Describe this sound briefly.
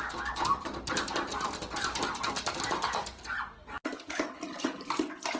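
A small white dog scratching at a sliding glass door, a fast run of clicks.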